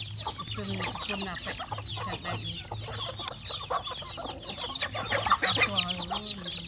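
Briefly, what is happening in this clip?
A flock of chickens and half-grown chicks feeding, calling continuously with clucks and high peeps, over many short taps of beaks pecking at food on the ground.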